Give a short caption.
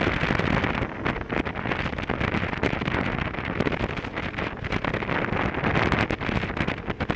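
Wind buffeting the microphone over a motorcycle engine running at road speed.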